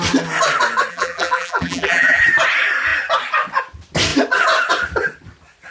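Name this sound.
laughter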